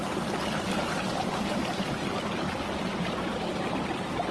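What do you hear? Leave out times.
Mountain stream flowing over rocks.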